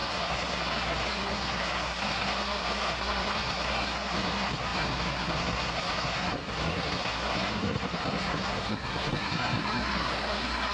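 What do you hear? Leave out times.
The sprayer's Cat C7 diesel engine idling steadily.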